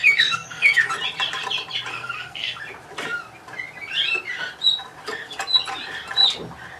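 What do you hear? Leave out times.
Domestic canary singing: several long phrases of rapid trilled and rolling notes, with short chirps in the pauses between them.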